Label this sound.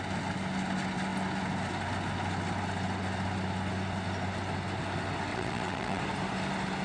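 combine harvester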